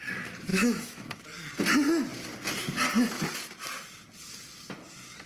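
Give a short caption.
A man groaning and gasping in pain, with a few short strained cries, and a couple of dull knocks between them.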